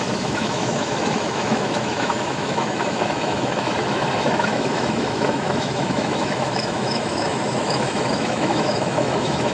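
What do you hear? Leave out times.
Steady road noise of car tyres rolling over a gravel road, heard inside the car's cabin.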